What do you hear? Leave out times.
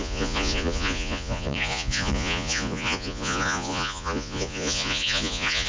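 Close-miked eating of steamed crab: chewing and biting, with many sharp crunches and clicks.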